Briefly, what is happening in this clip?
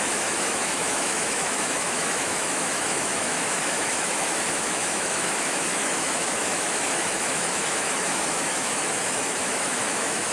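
Heavy tropical rain pouring down on a paved street, a loud, steady hiss of rain.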